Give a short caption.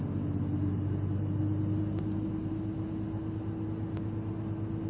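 Route bus heard from inside the cabin while moving.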